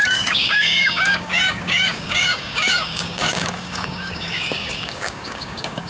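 Waterfowl calling in a quick series of short repeated notes through the first half, with two sharp clicks a little past the middle.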